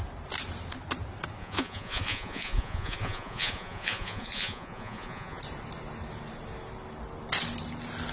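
Scattered light clicks and ticks, then about three-quarters of the way in a sudden burst of hissing spray with crackling, as the vinegar-and-baking-soda bottle rocket blows out its rubber-ball stopper under carbon dioxide pressure and jets vinegar foam out on liftoff.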